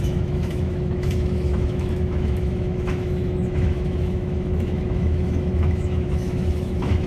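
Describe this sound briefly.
EMD RS1325 diesel locomotive running while it rolls slowly along the track, heard from on board.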